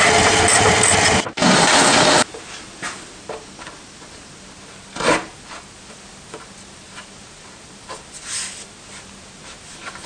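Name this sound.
bandsaw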